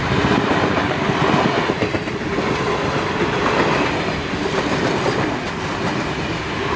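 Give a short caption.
Southern Aurora heritage train passing close by behind diesel locomotive S303 and two more diesels.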